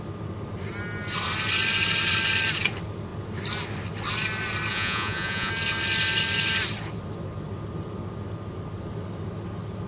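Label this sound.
paint mixer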